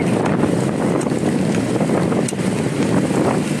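Wind buffeting the microphone of a handlebar-mounted camera on a moving road bicycle: a steady, loud rushing rumble, with a few faint ticks.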